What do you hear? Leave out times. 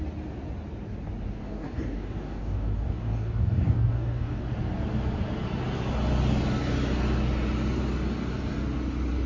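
Street traffic: motor vehicles drive past, one passing close.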